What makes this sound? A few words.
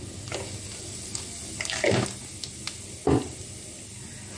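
frying oil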